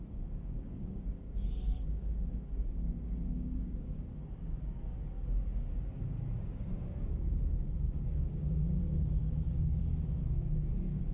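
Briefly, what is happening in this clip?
Low engine and road rumble heard inside a Mazda3's cabin creeping through stop-and-go traffic.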